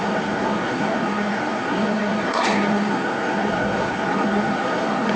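Steady electrical hum from a robotic soldering station while the iron tip rests on the board, with two short mechanical clicks: one about two seconds in and a sharper one near the end, as the robot begins to lift the tip.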